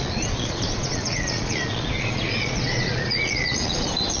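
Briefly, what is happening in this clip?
Birdsong ambience: several small birds chirping and calling, with repeated rapid trills.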